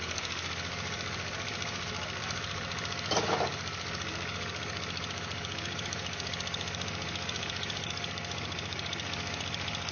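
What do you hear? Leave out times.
An engine idling steadily.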